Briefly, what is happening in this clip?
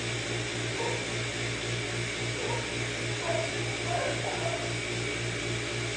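A steady low machine hum, like a fan or appliance running, with faint short sounds coming and going above it.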